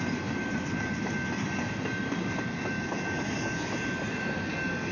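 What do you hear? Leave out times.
Empty intermodal well cars rolling past on the rails, a steady rumble and clatter of wheels, with a steady high tone over it.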